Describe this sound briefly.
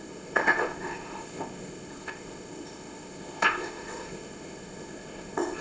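A knife and a glass dish clinking and knocking against a wooden cutting board as diced sausage is scraped into the dish.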